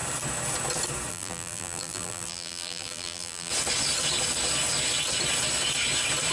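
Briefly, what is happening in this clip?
Small metal lathe running, its chuck spinning as the tool takes a light cut in the bore of a brass flywheel.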